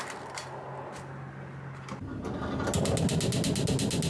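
Gas stove burner being lit: the igniter clicks rapidly, about ten clicks a second, starting about three seconds in, over the low rush of the gas catching. Near the start, a few crinkles of cling film being smoothed over a plate.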